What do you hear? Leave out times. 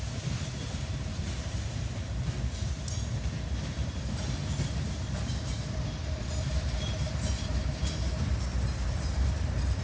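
Diesel freight locomotives, an Iowa Interstate unit and Norfolk Southern 9918, passing close by with a heavy low engine rumble.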